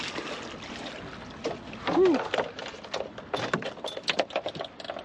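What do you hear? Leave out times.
Sheepshead flopping on a boat deck.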